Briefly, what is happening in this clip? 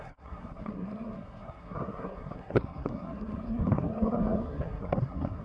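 Steady water and wind noise around a boat on the sea, with scattered knocks and clicks.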